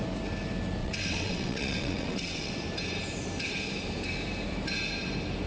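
Automatic maxi-roll toilet paper band saw cutting machine and its belt conveyors running steadily. A high, hissing rattle comes and goes in stretches of about a second over a constant low machine hum.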